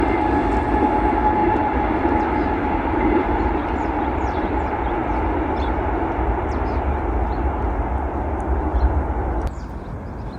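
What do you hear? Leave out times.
A train passing: a steady rumble with a high whine that slowly falls in pitch.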